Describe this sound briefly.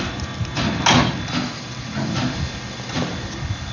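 PKP class TKt48 steam tank locomotive moving slowly.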